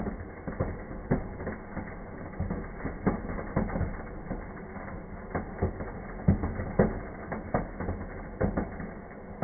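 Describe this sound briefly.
Firework fountain and sparklers burning in a fireplace: a dense, irregular crackle of sparks that keeps up throughout.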